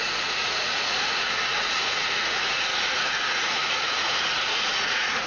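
Steam hissing from a CFV metre-gauge steam tank locomotive's open cylinder drain cocks as it moves slowly. The hiss is steady and cuts off suddenly near the end.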